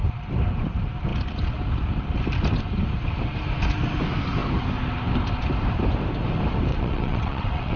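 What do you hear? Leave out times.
Wind buffeting the microphone of a cyclist riding at speed on a road bike, a steady rushing noise heaviest in the low end.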